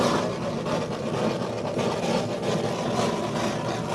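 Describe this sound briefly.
Handheld gas torch burning with a steady rushing flame, swept over wet acrylic pour paint to pop bubbles and bring up cells.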